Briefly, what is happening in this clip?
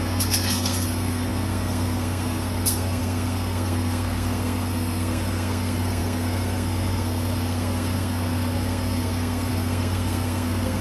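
A JNR Class DE10 diesel-hydraulic locomotive's V12 diesel engine idling with a steady low hum.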